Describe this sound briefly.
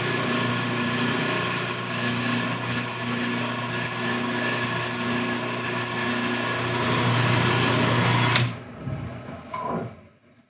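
Powermatic 1150 drill press running with a steady hum on its test run after a repair, sounding good.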